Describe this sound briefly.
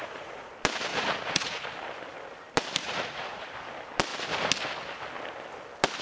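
Firework battery (Amey "Goldpalmfinale") firing gold palm aerial shots.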